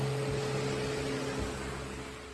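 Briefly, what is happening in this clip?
Plastic box fan running, a steady rush of air over a low motor hum, loud close to the grille.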